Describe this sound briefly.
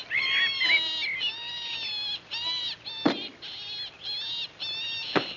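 A rabbit caught in a spring trap crying out in distress: a fast run of short, high, shrill squeals.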